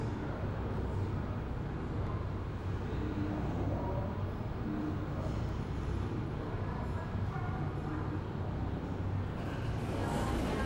city toilet ambience at alexanderplatz, berlin.